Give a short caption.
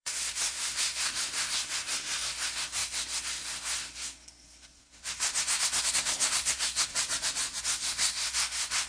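A small hand scrub brush scrubbing algae and mildew off a rough plaster wall in quick back-and-forth strokes. It stops briefly a few times.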